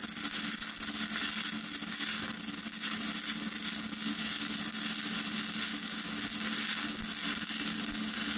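Stick-welding (MMA) arc crackling and sizzling steadily as a 2.0 mm rod electrode lays a butt weld on thin 1.7 mm square steel tube at about 70 amps.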